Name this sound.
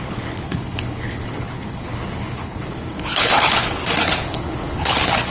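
airsoft gun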